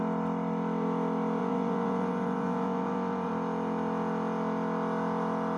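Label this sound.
buggy engine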